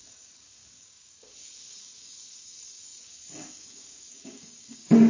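Beef smash burger patties sizzling in a pan with a steady hiss. Near the end there is a short, loud vocal sound.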